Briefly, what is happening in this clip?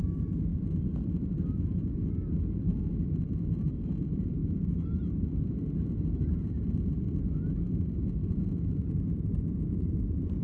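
Inside the cabin of a Boeing 737-900 at takeoff.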